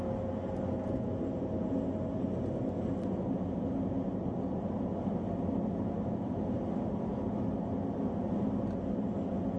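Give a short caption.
Steady road and engine noise inside a car cruising at motorway speed: a continuous tyre rumble and drone with a low, even hum.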